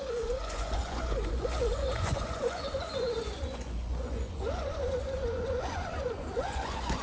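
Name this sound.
RC car motor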